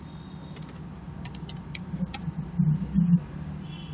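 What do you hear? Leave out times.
Computer keyboard keystrokes: sparse, irregular clicks as text is typed, over a steady low hum. A short low rumble.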